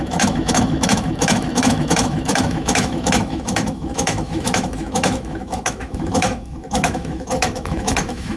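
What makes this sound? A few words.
sewing machine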